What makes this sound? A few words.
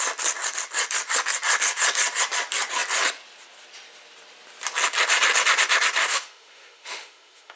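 sandpaper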